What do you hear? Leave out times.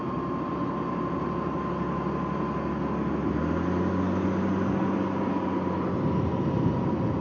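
Sur-Ron X electric dirt bike riding at a steady cruising speed: a steady electric drivetrain whine, its pitch drifting a little with speed, over tyre and wind noise.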